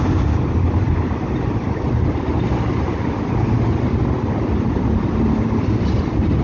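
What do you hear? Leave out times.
SRT Red Line electric commuter train running along the tracks, a steady noise strongest at the low end, with road traffic behind it.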